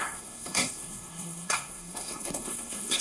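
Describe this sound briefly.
Metal spoons clinking and scraping against a metal cooking pot as a crushed shallot and chilli mix is stirred.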